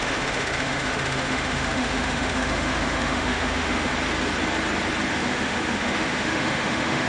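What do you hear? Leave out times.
Detroit Diesel DD5 inline-four turbo diesel engine idling on a test stand.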